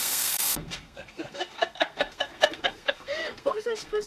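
A burst of TV-static hiss, a video transition effect lasting under a second, cuts off sharply and is followed by a woman talking.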